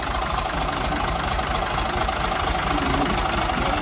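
Vehicle engine running steadily, with a short knock near the end.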